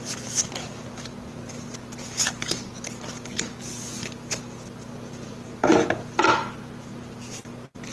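Pokémon trading cards being handled and laid down: scattered soft clicks and snaps of card stock, with two louder rustles about five and a half seconds in, over a faint steady low hum.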